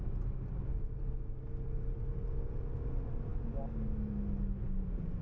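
Mazda MX-5's four-cylinder engine running hard, heard inside the cabin with heavy road and wind rumble; in the last two seconds the engine note drifts steadily lower as the revs fall. A brief short chirp sounds about three and a half seconds in.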